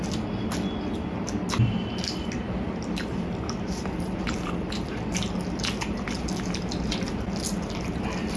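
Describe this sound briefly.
Two people slurping and chewing spicy Korean fire noodles with chopsticks, close to the microphone: a steady run of small mouth clicks and chewing sounds.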